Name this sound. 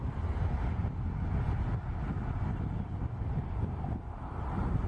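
jet airliner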